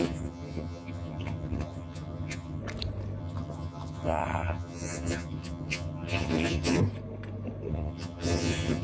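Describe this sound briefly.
Close-up chewing and biting of steamed sheep's head meat.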